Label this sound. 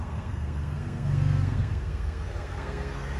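engine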